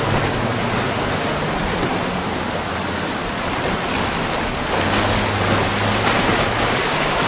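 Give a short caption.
Quad outboard engines of a Freeman sport-fishing catamaran running, a low hum that wavers and shifts in pitch, over the steady rush of surf and choppy water.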